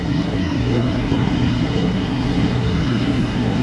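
A steady, low mechanical drone in the background, even in level and without distinct events.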